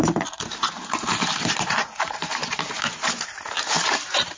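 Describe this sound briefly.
Cardboard box and foam wrapping handled by hand.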